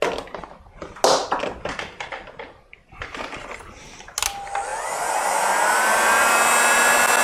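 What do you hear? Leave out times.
A few handling clicks and knocks.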